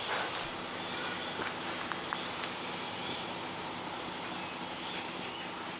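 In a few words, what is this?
insects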